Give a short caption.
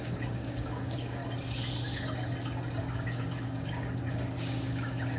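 Running water of a reef aquarium's circulation: a steady trickling, splashing wash of water with faint drips, over a steady low hum.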